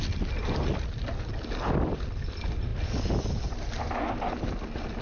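Mountain bike descending a dry dirt trail: rumble of the tyres and a steady clatter of knocks and rattles from the bike over the bumps, with wind buffeting the microphone.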